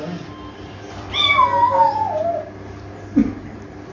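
The tail of a man's held sung note, then a cat meowing once, one long call that falls in pitch; a short thump near the end.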